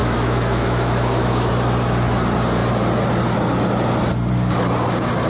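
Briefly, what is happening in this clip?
High-pressure car wash wand spraying water onto a car, a steady hiss of spray over a constant low hum from the wash pump.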